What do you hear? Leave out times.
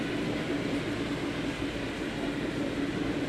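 A train standing at the station platform, running with a steady, unchanging hum.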